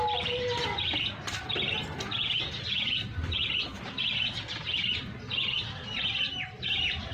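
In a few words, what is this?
lovebird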